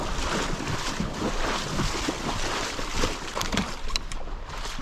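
A person wading through shallow river water beside a paddleboard, legs sloshing and splashing with each stride. A few light clicks come about three to four seconds in.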